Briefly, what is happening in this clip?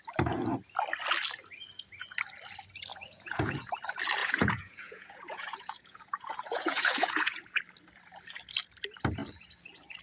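Kayak paddle strokes in calm lake water: the double-bladed paddle dipping and pulling.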